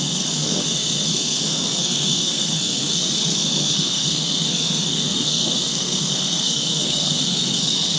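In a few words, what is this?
insects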